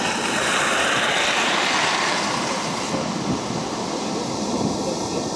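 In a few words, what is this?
ambient noise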